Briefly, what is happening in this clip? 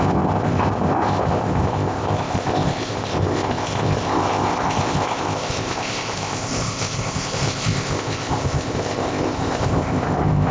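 Purse-seine fishing boat under way: its engine runs with a steady low hum while water rushes and splashes along the hull.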